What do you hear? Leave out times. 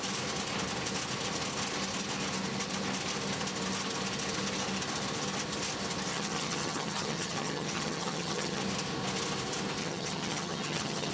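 CyberTec UltraTurn UT250 CNC lathe drilling steel with a 1.825-inch insert drill under flood coolant.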